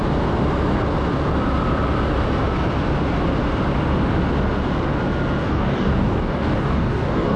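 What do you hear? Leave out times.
Steady rush of riding a motor scooter in heavy motorbike traffic: wind on the microphone over the scooter's engine and tyres and the hum of the bikes around it, with no letup.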